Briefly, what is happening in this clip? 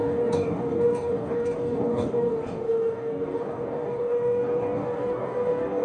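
Electric rack railcar of the Pilatus cog railway running on its toothed rack: a steady high whine from the drive, wavering slightly in pitch, over continuous running noise.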